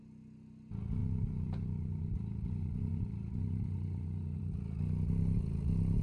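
Deaf Bonce Apocalypse car-audio subwoofer playing a bass-heavy track, driven by the palm-sized 500-watt Deaf Bonce MLA 500 amplifier. Deep bass notes step up and down in pitch, and the sound gets much louder a little over half a second in.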